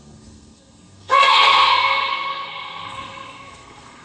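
A child's loud kihap, the sharp shout given on a strike in taekwondo poomsae, starting about a second in. It echoes around the large hall and fades over about two seconds.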